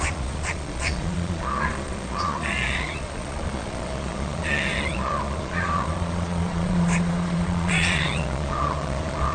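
Crow cawing three times, a couple of seconds apart, over a low steady hum.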